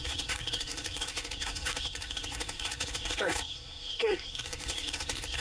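Insect chirring like crickets: a rapid, even clicking over a steady high tone. Two short, loud squeaks falling in pitch cut in a little past the middle, about a second apart.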